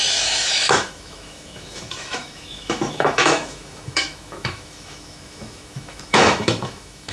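A glass cutter scoring a glass plate along a steel ruler: a scratchy hiss lasting about a second that ends in a sharp click. Then scattered knocks and clacks of glass and tools on a wooden workbench, with one loud sharp knock about six seconds in. Near the end, hand rubbing of a glass plate begins.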